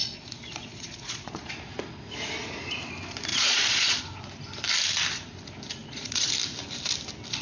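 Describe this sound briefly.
Hook-and-loop (Velcro) straps on a paramotor cage frame being ripped open: a series of short tearing sounds.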